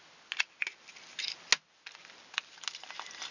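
Scissors snipping small black foam adhesive squares (Dimensionals) in half: a scatter of short snips and clicks, with one sharp click a little past halfway.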